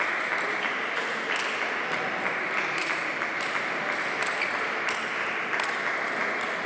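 Table tennis ball being struck and bouncing in a rally: sharp clicks about two a second, over a steady din of background noise.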